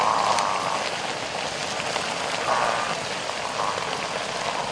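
Wok of pig intestines simmering in liquid over a wood fire: a steady bubbling hiss with faint scattered crackles.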